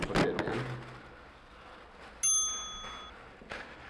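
Loud rustling and handling of the camera near the start. About halfway through comes a single bright bell-like ding that rings for under a second and fades away.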